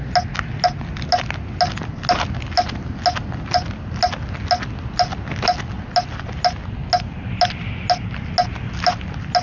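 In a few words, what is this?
metronome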